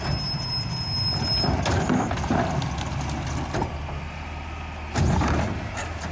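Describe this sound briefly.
Mack McNeilus front-loader garbage truck with a Curotto Can arm: engine idling while the arm lifts and tips a cart, with a long run of sharp bangs from the cart knocking against the can.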